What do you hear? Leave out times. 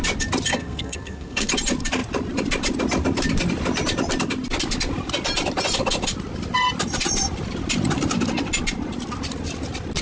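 Steel punch driven with hammer blows to knock out the rivets holding the lining on a truck drum brake shoe.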